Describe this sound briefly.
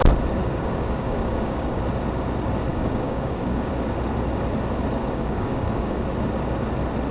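Steady engine and cabin noise of a Pontiac Sunfire standing idle, picked up loud and close by a dashcam microphone.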